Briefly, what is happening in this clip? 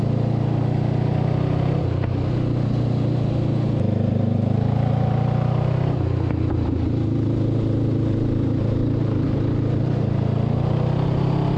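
Honda CB500X's parallel-twin engine running under way on a gravel road.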